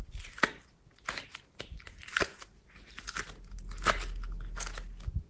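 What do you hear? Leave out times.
Soft modelling clay being peeled out of a plastic tray and squeezed by hand, making irregular sticky crackles and pops.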